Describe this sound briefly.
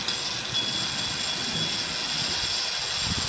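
Electric angle grinder cutting a precast cast-stone handrail, its motor pitch dipping and recovering as the disc bites into the stone.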